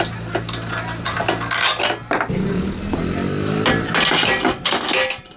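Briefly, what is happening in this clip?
Metal clinks and knocks from a Bolt It On steel tie-down bar as its hand knobs are unscrewed and the bar is worked loose and lifted out of its floor mounts.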